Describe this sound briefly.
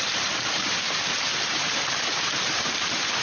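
Heavy hail and rain pelting car roofs and pavement in a dense, steady rush of impacts.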